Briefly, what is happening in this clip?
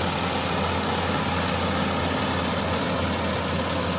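Kubota AR70 tracked rice combine harvester running steadily while cutting rice: diesel engine and machinery with a steady drone.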